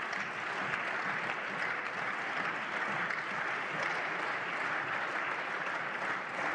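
Sustained applause: many people clapping steadily, holding at an even level throughout.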